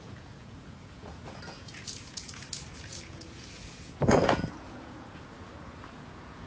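Metal spray-paint cans clinking and rattling in a quick run of sharp clicks, followed about three and a half seconds in by a single loud, short burst of noise.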